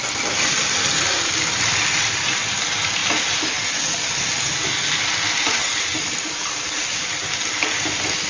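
Hot oil and spice paste sizzling steadily in a frying pan as chopped taro stolons (kochur loti) are added and stirred in with a wooden spatula.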